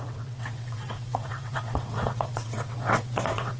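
Fingers pressing and working a freshly glued part around a subwoofer's cone: scattered light clicks, taps and rustles, a few sharper clicks about three seconds in and at the end, over a faint steady low hum.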